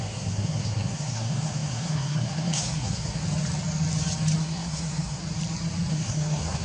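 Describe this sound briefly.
A steady low hum.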